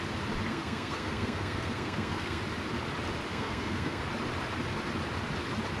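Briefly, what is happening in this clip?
Small stream flowing steadily, an even rush of water.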